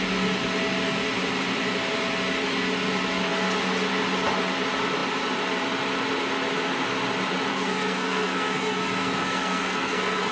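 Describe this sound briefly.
Steady hum of a fiber laser marking machine's cooling fans, a few even tones over a broad hiss.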